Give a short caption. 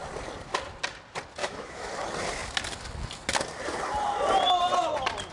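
Skateboard urethane wheels rolling on the concrete of a skatepark bowl.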